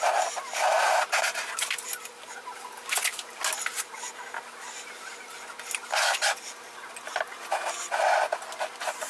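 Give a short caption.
Hand-work noises at a workbench: scattered sharp clicks and stretches of rubbing and scraping as plastic solar-light caps are handled on a wooden box and a caulking gun is worked to silicone them in.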